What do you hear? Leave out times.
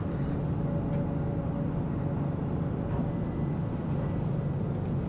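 Hidromek hydraulic excavator working: its diesel engine runs under load with a steady drone, and a higher hydraulic whine comes and goes as the boom and bucket move.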